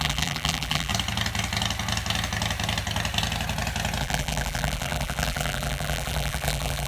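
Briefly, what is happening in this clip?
Harley-Davidson V-twin bored out to 124 cubic inches, cold-started.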